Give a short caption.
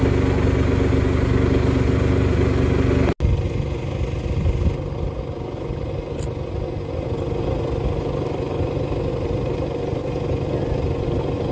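A fishing boat's engine running steadily with a low hum.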